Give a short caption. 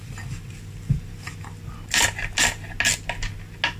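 Small metal engine parts, bolts and tools clicking and scraping as a part is fitted and bolted onto a Honda QR50 two-stroke engine casing.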